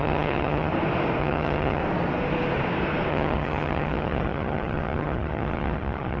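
Steady, loud jet aircraft noise across an airfield, a rushing hiss without distinct beats. From about two-thirds of the way in, low gusts of wind buffeting the microphone build up under it.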